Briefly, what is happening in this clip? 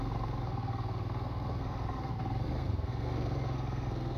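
Royal Enfield Himalayan's 411 cc single-cylinder engine running steadily as the bike is ridden over a rocky track.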